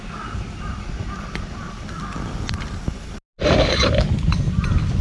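Wood campfire crackling under a camping pot, with one sharp pop about two and a half seconds in and birds calling faintly. After a cut, metal clinks as the pot's lid is lifted off the boiling water.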